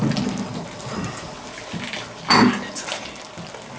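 Kitchen handling sounds: soft knocks of glassware being set down, then one sharp glass clink with a brief high ring about two and a half seconds in, as a glass jar of stock is picked up.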